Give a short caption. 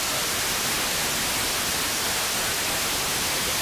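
Loud, steady hiss of FM radio static from a receiver tuned to the ISS's 145.800 MHz downlink in the 2 m ham band, with no signal yet breaking through.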